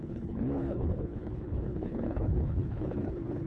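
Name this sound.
dirt bike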